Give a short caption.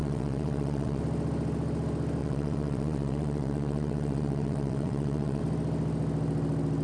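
1986 Chevy C-10 pickup's engine idling steadily while it warms up after a cold start, heard from behind the truck.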